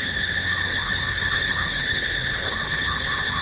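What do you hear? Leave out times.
Steady, even chorus of insects (crickets or cicadas).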